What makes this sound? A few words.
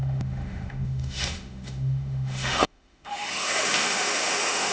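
band saw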